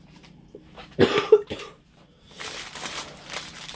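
A person coughs, two quick bursts about a second in. Then a plastic bag crinkles as it is picked up and handled.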